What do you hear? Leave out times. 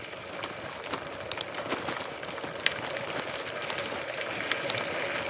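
Bicycle rolling down a gravel track: steady tyre noise with a faint hum and scattered clicks of loose stones.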